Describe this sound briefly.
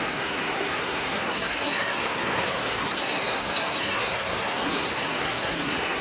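Steady rushing of a small waterfall splashing into its pool.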